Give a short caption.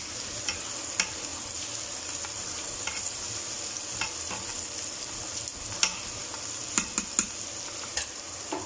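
Chopped onions sizzling gently in oil in a metal pot, with a spatula stirring them and clicking against the pot now and then.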